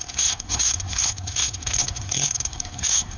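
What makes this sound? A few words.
ratchet wrench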